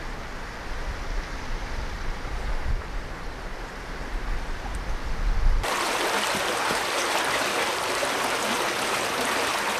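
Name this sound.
stream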